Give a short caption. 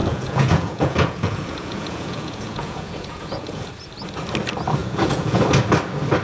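Wind buffeting the microphone.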